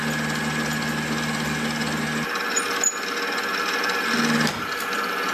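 Milling machine endmill cutting aluminium: a steady high cutting whine over the machine's running noise. A low hum drops out about two and a half seconds in, and there is a sharp crack about four and a half seconds in.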